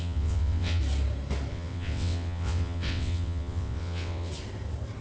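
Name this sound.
footsteps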